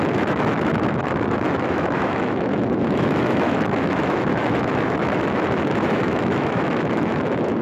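Strong wind buffeting the microphone: a loud, steady rush with no clear tones.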